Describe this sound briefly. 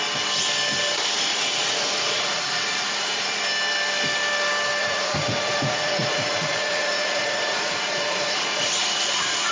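Several robot vacuums running at once on a hardwood floor: a steady whirring hiss with a held motor whine. About five sharp knocks and clatters cut through it along the way.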